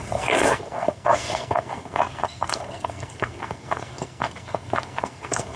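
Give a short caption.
Close-miked wet chewing and mouth smacking of a man eating rice with fatty mutton and fish curry by hand: fast, continuous sticky clicks, with a few louder wet bursts along the way.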